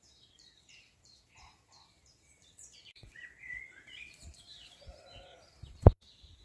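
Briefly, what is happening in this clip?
Small songbirds singing in quick high chirps and trills.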